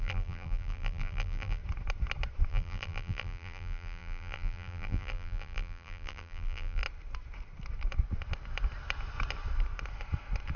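Handling noise from a GoPro mounted on a miniature schnauzer's harness as the dog moves about: a steady low rumble with irregular clicks and knocks, several a second.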